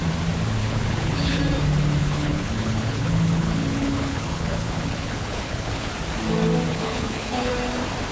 Ambient atmosphere, on a sunny afternoon in Auckland City.